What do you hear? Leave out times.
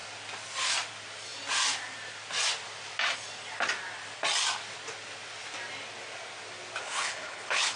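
Crumbly butter-and-flour dough for pineapple bread topping being scraped, pressed and rubbed together by hand and a metal scraper on a countertop.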